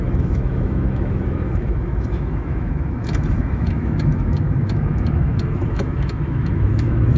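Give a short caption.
Steady low road and engine rumble of a moving car heard from inside its cabin, with scattered sharp clicks and small rattles throughout.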